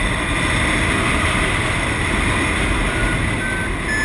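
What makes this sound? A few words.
variometer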